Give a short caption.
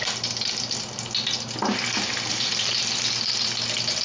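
Ghee sizzling as spoonfuls melt in a hot, empty metal cooking pot.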